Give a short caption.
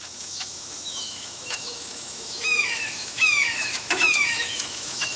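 A steady high-pitched insect chorus.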